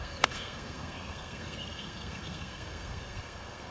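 Golf iron striking the ball on a full swing: one sharp crack about half a second in. Birds chirp in the background.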